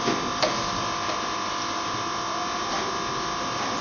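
A steady electrical buzz with a fixed high hum, and a single sharp click just over half a second in.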